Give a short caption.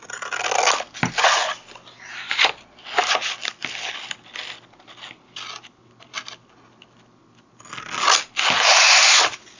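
Cover material being handled, rubbed and smoothed onto hardcover book boards while the case is covered.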